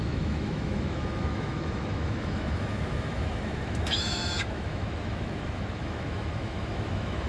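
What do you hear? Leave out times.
Steady rumble and hiss inside the cockpit of a Boeing 747-400 freighter taxiing on the ground after landing.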